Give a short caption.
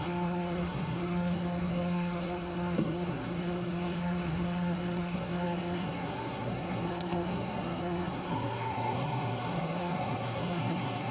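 Trane chiller's compressor running with a steady hum made of several constant tones, drawing normal current under load.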